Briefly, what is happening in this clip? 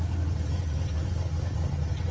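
Engine of a turbocharged Chevy S10 pickup idling loud and steady.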